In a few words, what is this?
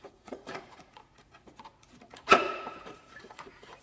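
air ratchet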